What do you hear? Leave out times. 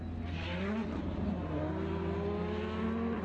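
Turbocharged rally cars, a Škoda Fabia RS Rally2 and a Peugeot 208 Rally4, flat out one after another on a gravel stage, their engines climbing and dropping in pitch through gear changes and lifts, with tyres scrabbling on the loose surface.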